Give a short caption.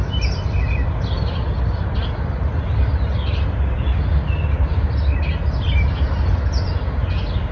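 Small birds chirping in many short, quick calls throughout, over a steady low rumble of suburban background noise.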